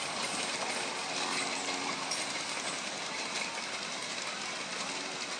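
Miniature ride-on train passing, its wheels rumbling and clattering along the track with fine clicks throughout, easing slightly as it moves away.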